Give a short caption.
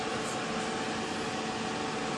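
A steady machine hum: an even hiss with a few fixed low and mid tones that do not change.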